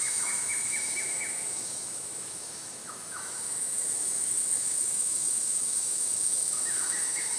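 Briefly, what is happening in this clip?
Tropical rainforest ambience: a steady high-pitched insect chorus, the loudest sound.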